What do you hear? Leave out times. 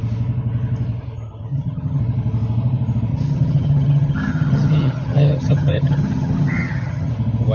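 An engine running with a low, even rumble that swells and fades several times.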